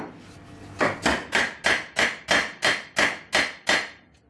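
Hammer striking a door-lock linkage pin held in a steel bench vise, peening over a new hardened pin: a single blow, then a steady run of about ten blows at roughly three a second, each ringing briefly.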